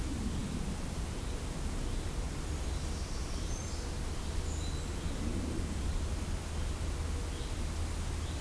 World Listening Day - Woodland Ambience with birdsong, wind rustling in trees, jet passing overhead.
18 July 2010, 17:01